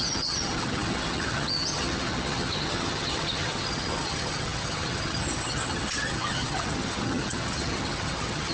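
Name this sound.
birds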